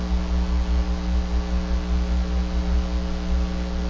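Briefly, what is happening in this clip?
Steady electrical mains hum in the wildlife camera's audio feed: a stack of unchanging low tones with no break. A single faint click comes late on.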